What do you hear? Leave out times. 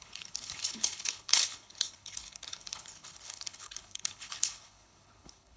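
Wrapping of an L.O.L. Surprise ball crinkling and tearing as it is peeled open by hand, in dense rapid crackles.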